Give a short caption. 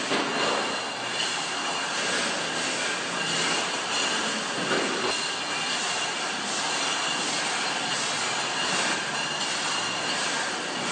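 Electric motor-driven winery pump running steadily.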